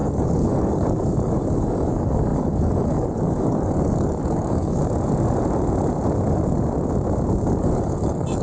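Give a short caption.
Motorcycle engine running on a ride, heavily mixed with wind buffeting the microphone.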